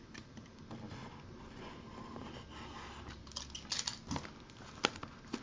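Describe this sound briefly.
Plastic shrink wrap being slit and peeled off a Bowman Sterling trading card box, faintly crinkling.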